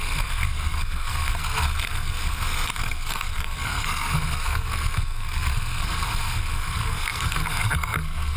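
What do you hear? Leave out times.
Windsurf board planing at speed over chop: a continuous rush of water and spray with irregular slaps of the hull on the waves, and wind buffeting the board-mounted camera's microphone as a low rumble.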